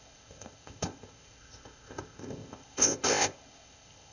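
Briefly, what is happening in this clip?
Pocket knife blade drawn through the carbide slot of a Smith's Pocket Pal sharpener.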